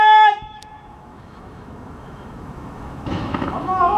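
A voice chanting "Allahu Akbar" ends on a long held note in the first half-second. A quiet lull with a faint hiss follows, broken by one sharp click about a second in and a short rushing noise near the end.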